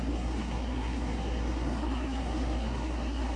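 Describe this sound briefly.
Steady low hum of a vehicle engine running, heard inside the cab, with a faint even hiss over it.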